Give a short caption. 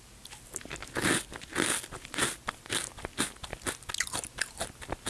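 Close-miked crunching and chewing of square potato and sweet potato chips: a quick, uneven run of crisp crackles.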